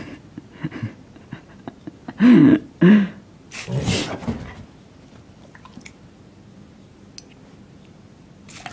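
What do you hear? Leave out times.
A dog making short noises in scattered bursts.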